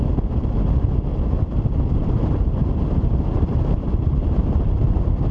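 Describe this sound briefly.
Bass boat running at speed across open water: a loud, steady rush of wind buffeting the microphone, mixed with the outboard engine and the hull on the water.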